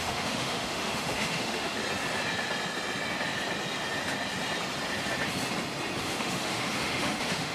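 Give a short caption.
Freight container train passing at speed, its wagon wheels clattering over the rail joints in a steady clickety-clack with a high ringing whine from the wheels.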